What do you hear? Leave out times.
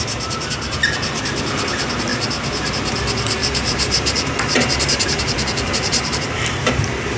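Coloured pencil scratching on paper as a drawing is shaded in, with a few light taps.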